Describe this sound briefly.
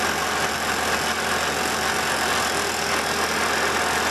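Kaishan KL511 drilling rig at work: its Montabert HC170 hydraulic top-hammer rock drill hammers a drill rod into rock over the rig's running engine, a loud, continuous mechanical racket.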